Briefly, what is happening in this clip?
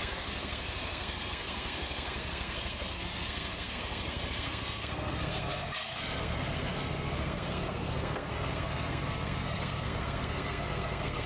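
Homemade engine-driven circular saw running steadily.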